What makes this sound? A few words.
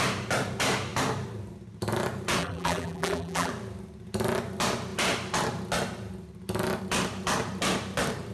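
motorcycle engine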